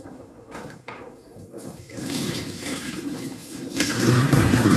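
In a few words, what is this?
water tap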